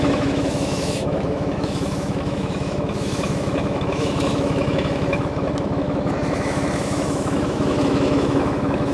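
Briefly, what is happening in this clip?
John Deere 820 three-cylinder diesel tractor engine running steadily, with occasional short knocks.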